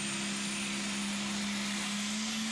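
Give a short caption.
Diesel pulling-tractor engines run wide open under the load of a weight-transfer sled, pouring black smoke.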